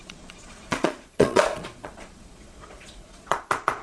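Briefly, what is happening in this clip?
Kitchen dishes and utensils clinking and knocking.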